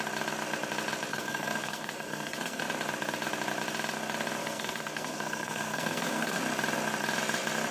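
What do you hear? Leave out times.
Chinese pocket bike's small two-stroke engine: several short sputters as it is cranked.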